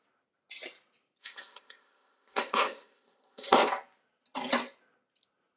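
Metal objects clanking as they are handled: a series of about five or six short clanks spaced roughly a second apart. The first two are light, and the later ones are louder, the loudest about three and a half seconds in.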